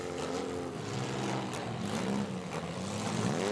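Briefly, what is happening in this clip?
Several demolition-derby cars' engines revving through open exhaust stacks, many pitches rising and falling over one another without a break. Occasional sharp knocks of cars hitting one another sound over them.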